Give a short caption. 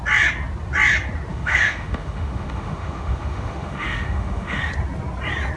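A crow cawing.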